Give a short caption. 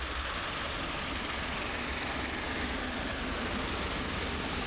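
LNER A1 Pacific steam locomotive Tornado working hard up a gradient with its train, its exhaust and running loud as it approaches.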